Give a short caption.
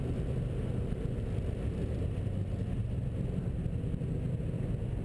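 Steady in-cabin drone of a 2011 Nissan GT-R's twin-turbo V6 at high speed, mixed with road and wind noise.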